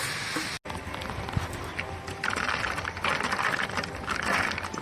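Cooked noodles dropping in clumps onto a banana leaf, a rapid crackling patter that starts about halfway through and is loudest near the end. Before it, a steady hiss cuts off suddenly about a second in.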